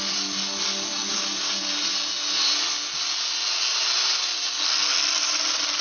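Steady hiss of the wooden cup being sanded, a continuous abrasive rubbing on wood. The sound changes a little about four and a half seconds in, and a low hum joins near the end.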